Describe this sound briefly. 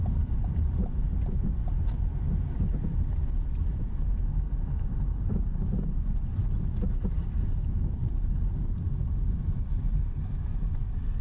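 A car driving, heard inside the cabin: a steady, loud low rumble of road and engine noise.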